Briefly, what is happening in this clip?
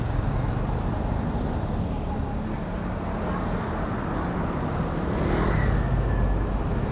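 Road traffic on a city street: cars driving past.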